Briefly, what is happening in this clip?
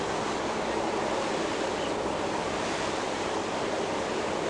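Steady drone of a boat's engine under a rush of wind and water, heard from aboard the moving boat.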